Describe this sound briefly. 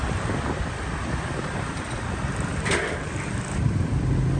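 Busy road traffic noise.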